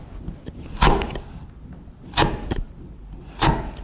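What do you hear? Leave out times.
A sharp 1-inch firmer chisel pushed down by hand, vertically paring the rounded end of a wooden wedge in little nibbles: a crisp snick each time the cut goes through and the edge meets the benchtop.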